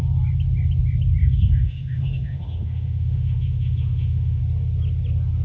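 Small birds chirping, many short high notes repeating throughout, over a steady low rumble.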